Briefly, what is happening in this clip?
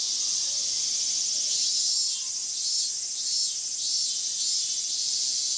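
A chorus of summer cicadas singing as a steady high drone.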